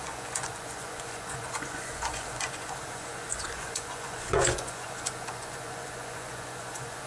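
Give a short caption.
Small metallic clicks and taps of hand tools and a capacitor's leads being worked into a tube radio chassis.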